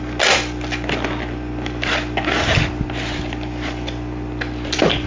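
Paper lid being torn back from a cardboard instant-noodle bowl and the packets inside rustling, with a sharp tap near the end, over a steady low hum.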